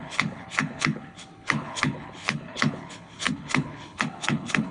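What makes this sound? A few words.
mallet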